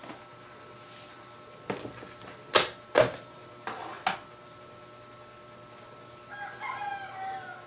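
Small parts clattering in a plastic tub as a hand rummages through it, several sharp knocks in quick succession, the loudest about two and a half seconds in. Near the end a rooster crows once for about a second and a half.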